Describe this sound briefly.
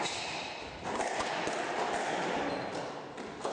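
Squash rally: the ball knocks sharply and irregularly off rackets, the front and side walls and the wooden floor, with short high squeaks from the players' shoes on the court floor. The knocks echo in the enclosed court.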